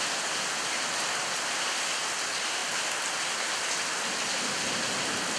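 Heavy rain falling steadily, splashing on a paved patio.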